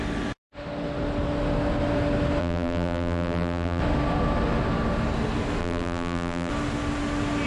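Steady background drone of a large warehouse-style grocery store, a low constant hum under an even rumble. The sound cuts out for a split second about half a second in, then carries on unchanged.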